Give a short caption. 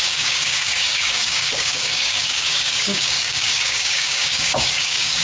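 Hot peppers frying in oil in a pan: a steady sizzle with scattered sharp pops.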